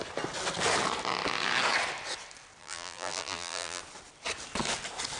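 Foam packing insert being pulled out of a cardboard box: a loud scraping rustle of foam against cardboard for about a second and a half, then softer rubbing and a few light knocks.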